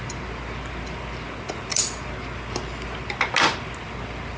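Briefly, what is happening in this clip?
Metal scissors handled while cutting yarn.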